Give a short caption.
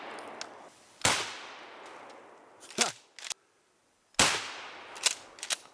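Three loud gunshots.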